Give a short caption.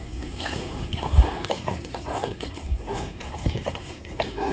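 Puppy chewing and gnawing on a rawhide bone: faint, irregular crunching and clicking bites with wet mouth sounds.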